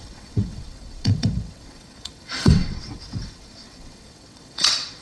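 Folding knife (Vero Engineering Synapse prototype) being handled just after its pivot screw is adjusted: a few soft separate clicks and knocks, then one sharp, loud click near the end as the blade is worked.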